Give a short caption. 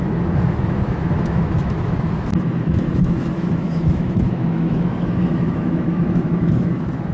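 Steady low rumble of road and engine noise heard inside the cabin of a moving car, with a couple of sharp knocks.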